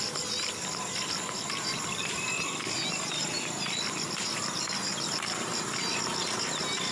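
Insects in the paddy fields chirring steadily in a fast pulsing high band, with scattered short high chirps and a few light clicks over it.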